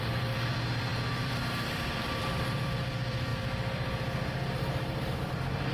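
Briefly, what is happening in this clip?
EMD SD40-2 diesel-electric locomotive, its turbocharged 16-cylinder 645 engine working steadily as it pulls a cut of boxcars at low speed, with the rumble of the rolling cars.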